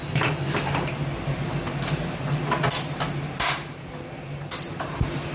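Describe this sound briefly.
Aluminium pressure cooker being closed and handled on the stove: a scattered run of metallic knocks and clicks from its lid and whistle weight.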